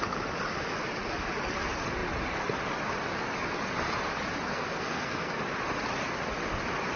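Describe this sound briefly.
Fast mountain river rushing over rocks in a steady, even wash of white water.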